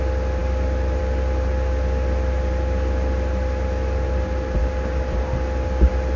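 Steady electrical hum, a low drone with a thin steady tone above it, as in a recording setup's background noise; a few faint low bumps come in the last couple of seconds.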